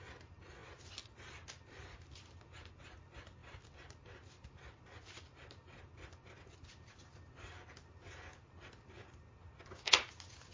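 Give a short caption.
Craft knife cutting small holes in black card on a cutting mat: a run of faint, short scratching strokes.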